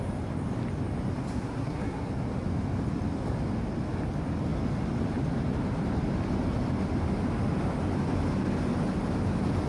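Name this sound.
city traffic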